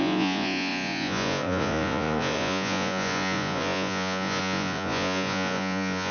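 GMC Sierra's V8 idling through its large single exhaust tip with the choppy, uneven lope of an aggressive aftermarket camshaft, a Brian Tooley Racing Stage 4 NSR cam.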